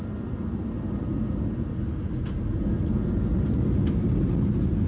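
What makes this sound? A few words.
jet airliner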